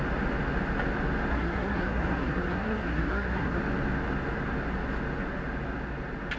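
Fire truck engine running steadily, a low even drone with a hum underneath. A short click sounds near the end, and the drone begins to fade.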